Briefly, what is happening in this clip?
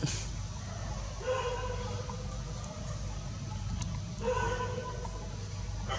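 Macaque crying: a long series of short, high, evenly pitched cries, some in quick runs and some spaced apart.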